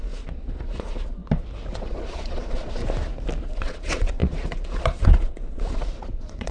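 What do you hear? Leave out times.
Hands wrapping two camera lenses in a padded foam-and-cloth camera wrap: the fabric rustles and scrapes, with scattered small clicks.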